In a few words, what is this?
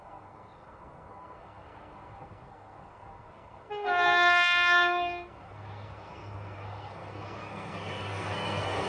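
train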